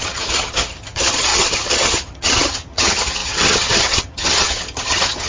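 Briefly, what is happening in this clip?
Aluminium foil crinkling and rustling as it is folded and pressed around food by hand. The sound comes and goes with brief pauses.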